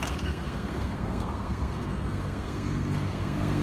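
Small 5 hp GE50 petrol engine running under test, its note settling into a steady, even pitch about halfway through, with a couple of light clicks near the start.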